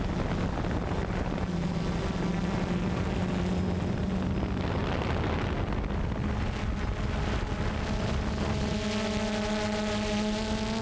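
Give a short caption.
DJI Phantom 2 quadcopter's brushless motors and propellers running in flight, a steady buzzing hum heard from the camera on the drone, with wind buffeting the microphone.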